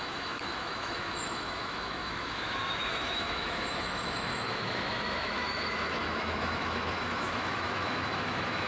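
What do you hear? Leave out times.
GBRF Class 66 diesel locomotive 66767, with its two-stroke EMD V12 engine, drawing closer with a train of box wagons.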